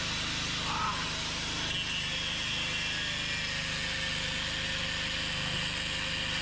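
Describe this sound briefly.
Handheld electric angle grinder running continuously with its disc grinding against a boulder, a loud steady scraping hiss. The motor's pitch rises and falls as the load on the disc changes.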